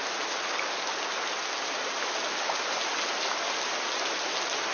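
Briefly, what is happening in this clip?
Steady rain ambience from a sound-library recording: an even hiss of rainfall with a fine patter of drops.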